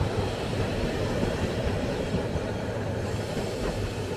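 Steady, loud rumble of a train running on rails.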